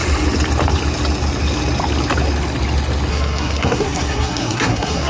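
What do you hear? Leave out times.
Water lapping and slapping against a fishing boat's hull, heard as scattered light clicks and splashes over a steady low rumble.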